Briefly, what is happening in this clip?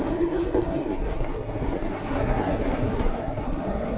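Ski-Doo Renegade Enduro's turbocharged 900 ACE three-cylinder four-stroke engine running at trail speed under way. Its pitch climbs and eases slightly a few times as the throttle changes, over a steady rushing noise.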